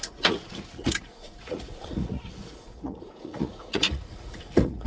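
Water lapping and slapping against the hull of a drifting boat, with irregular sharp knocks and a low wind rumble on the microphone; the loudest knock comes near the end.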